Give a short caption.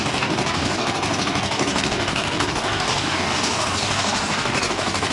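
Mine-train roller coaster climbing a chain lift hill: a steady, rapid clatter of the lift chain and the anti-rollback ratchet under the cars.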